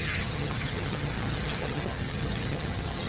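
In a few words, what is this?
debris rustling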